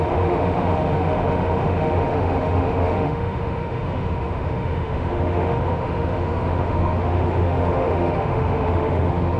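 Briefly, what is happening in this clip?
Viseon LDD 14 double-decker coach under way, its engine running under a steady low drone of road noise.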